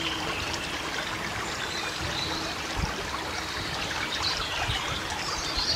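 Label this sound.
stream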